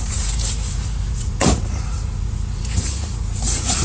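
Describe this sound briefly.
Cardboard boxes being shifted and rummaged inside a large shipping carton: faint scraping and rustling.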